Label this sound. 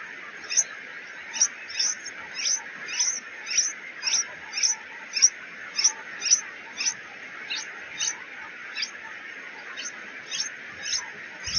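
baby birds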